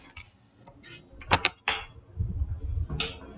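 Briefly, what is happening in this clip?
Handling noise at a desk: a run of short, sharp clicks and light taps.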